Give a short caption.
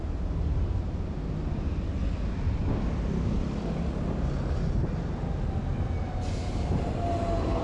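Wind buffeting the microphone over a steady rumble of street traffic.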